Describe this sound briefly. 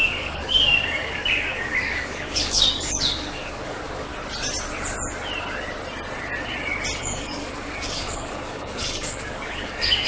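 Several birds chirping and singing in short, repeated high phrases over a steady background hiss.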